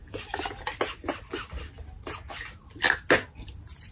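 Pump-spray perfume bottle being spritzed over and over in a quick run of short sprays, with two of the loudest about three seconds in.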